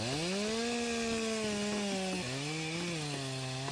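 Electric trolling motor whining as it spins up, its pitch rising smoothly over about a second and holding, then dropping a step about two and a half seconds in as the motor changes speed.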